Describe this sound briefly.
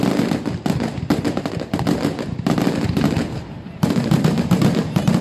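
Fireworks display: rapid bangs and crackling from bursting shells and ground mines.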